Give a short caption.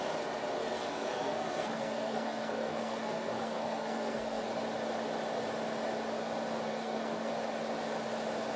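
Handheld hair dryer blowing steadily while the hair is lifted with a brush.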